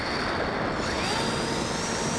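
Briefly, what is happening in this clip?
Electric motor and pusher propeller of an Easystar 2 RC foam plane running with a thin high whine under loud, steady rushing airflow on the onboard camera's microphone.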